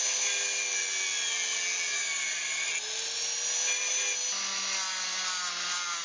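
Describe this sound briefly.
A cordless drill drives screws into a wooden axe handle in short bursts.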